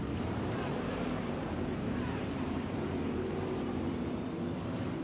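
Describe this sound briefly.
A pack of BriSCA F1 stock cars racing on a shale oval, their V8 engines running loud together, the engine notes rising and falling as the cars accelerate and lift through the bends.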